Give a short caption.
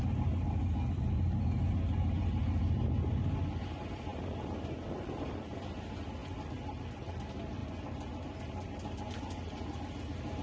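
Twin gasoline inboard engines of a 1978 Carver 28 cruiser running under way, a steady low rumble.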